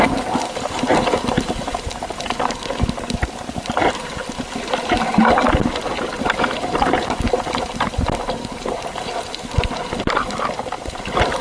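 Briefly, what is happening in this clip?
Muffled underwater sound picked up by a camera below the surface: water movement and bubbling with scattered clicks over a faint steady hum.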